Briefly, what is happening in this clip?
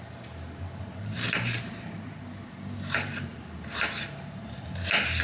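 Small kitchen knife chopping peeled ginger on a wooden cutting board.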